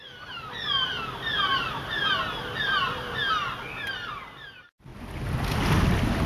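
Birds singing at dawn: a busy run of short, falling chirps repeated over and over. About four and a half seconds in it cuts off abruptly to wind buffeting the microphone over a low rumble beside the river.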